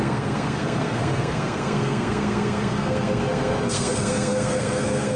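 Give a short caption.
MTR M-Train electric multiple unit at a station platform.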